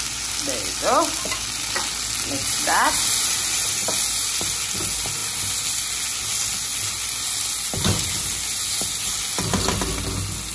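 Beans and tomato curry sizzling in a wok while a wooden spatula stirs it, with a few short scrapes early on and a couple of low knocks later.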